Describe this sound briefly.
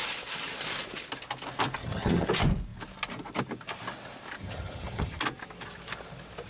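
Keys jangling on the ring at the ignition, with scattered clicks and knocks inside a car cabin; the 1991 Ford Escort's 1.4 CVH engine is not running.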